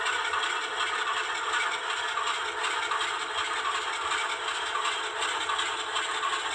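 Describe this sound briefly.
HO scale model train, a diesel locomotive pulling gondolas loaded with scrap steel, rolling slowly along the track with a steady rattle and clatter of wheels and cars.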